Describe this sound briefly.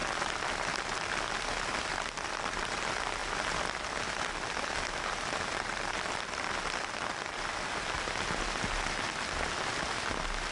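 Heavy rain falling steadily.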